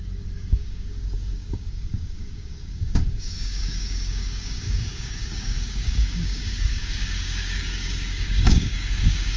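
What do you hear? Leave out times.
Ford E-450 box truck's 7.3L PowerStroke turbo-diesel V8 idling steadily.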